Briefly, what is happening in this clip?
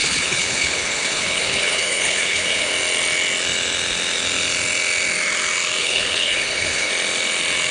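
Handheld electric livestock clipper running steadily with a constant motor whine, trimming the hair of a cow's tail switch.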